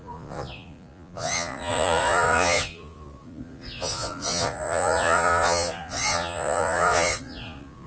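Homemade RC excavator's drive motors whining in three bursts as the arm and bucket move through the sand, each starting and stopping abruptly, with the pitch rising and falling under load.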